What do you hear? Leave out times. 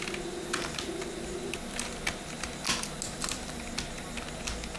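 Computer keyboard typing: irregular keystroke clicks, a few sharper than the rest, spread in short runs with brief gaps.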